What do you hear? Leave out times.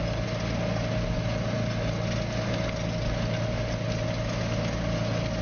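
Ford 7610 tractor's four-cylinder diesel engine running steadily under load, pulling a three-furrow plough through the soil.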